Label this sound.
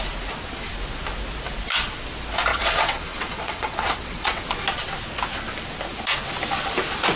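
toy dart blaster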